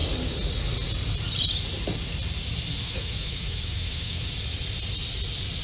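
Small coal-fired miniature steam locomotive standing in steam, hissing steadily, with no exhaust beat.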